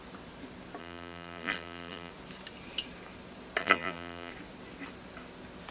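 Metal clinks and ticks from a socket handle and socket turning a brass pipe fitting on a steel pressure-tank lid. Sharp separate clicks with a quick run of small ticks in the middle, the loudest clink about three and a half seconds in.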